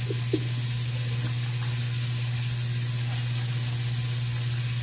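A steady low hum with an even hiss runs throughout. In the first half-second there are a few faint short drips of juice falling into a bowl.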